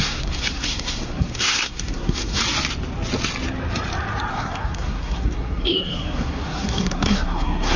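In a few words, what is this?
plastic wrap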